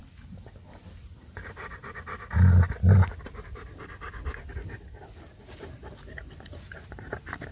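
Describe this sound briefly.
German Shepherd gnawing a meaty bone, with a few sharp cracks from the bone and panting breath.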